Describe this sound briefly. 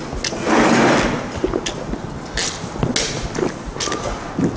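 Several aluminium beer cans being shotgunned at once.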